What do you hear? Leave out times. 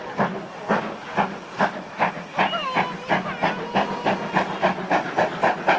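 GWR steam tank locomotive working hard as it accelerates.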